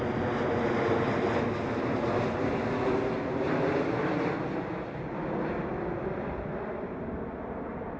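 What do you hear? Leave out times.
Boeing 787 jetliner on landing approach with its gear down, flying low overhead.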